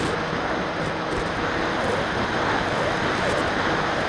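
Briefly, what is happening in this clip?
Motor and propeller of an FPV model aircraft heard from its onboard camera.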